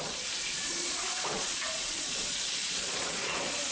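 Food frying in a pan on the stove, a steady sizzle with a few light knocks.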